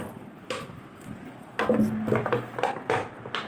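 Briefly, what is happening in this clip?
Plastic bottle knocked about and crinkled by a kitten pawing and pouncing at it: irregular knocks and crackles at uneven intervals.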